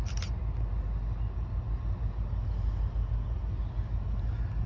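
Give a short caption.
Low steady rumble of an approaching freight train's diesel locomotives.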